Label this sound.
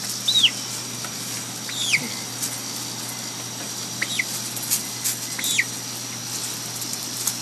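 chicken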